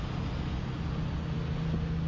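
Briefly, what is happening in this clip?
A Motolux MTX 125 motorcycle's small engine running at steady road speed, a low hum that shifts in pitch now and then.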